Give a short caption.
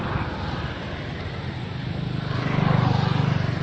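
Outdoor ambience.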